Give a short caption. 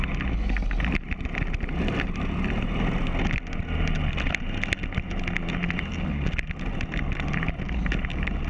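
Pit bike's small single-cylinder four-stroke engine revving up and down as it is ridden over a rough dirt track, with heavy wind rumble on the microphone and repeated knocks from the bumps.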